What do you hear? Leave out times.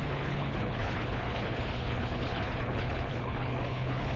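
Motorcycle riding at a steady cruising speed: a steady engine hum under heavy wind rush on the microphone.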